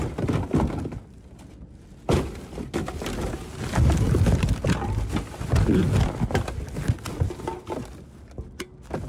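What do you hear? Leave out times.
Hands rummaging through a wheelie bin full of recycling: cardboard and plastic rustling, with cans and bottles clinking and knocking together in bursts between quieter pauses.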